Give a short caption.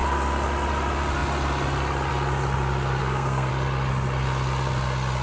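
New Holland TD90D tractor's diesel engine working steadily under load as it pulls a plough through the soil, with a steady whine over the engine note.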